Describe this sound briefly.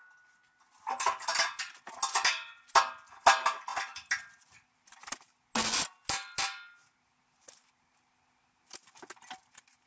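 MIG welder laying short runs on steel sheet.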